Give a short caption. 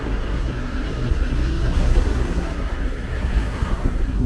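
City street traffic heard from a moving bicycle.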